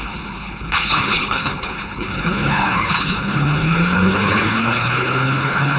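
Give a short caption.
Car chase engine sounds.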